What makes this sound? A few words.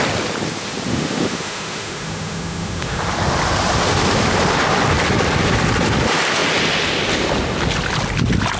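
ocean waves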